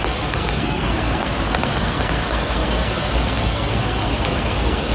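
Steady hiss of water with scattered light, irregular ticks like drips.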